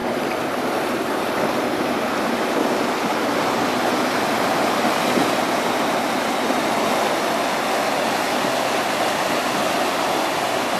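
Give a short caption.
Propeller wash from a passing inland motor cargo ship.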